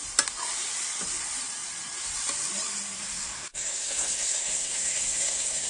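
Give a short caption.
Chicken pieces sizzling steadily as they fry in hot oil in a steel wok over a wood fire.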